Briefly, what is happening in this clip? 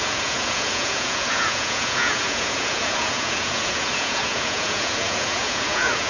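Water pouring over a stepped stone weir in a steady rush.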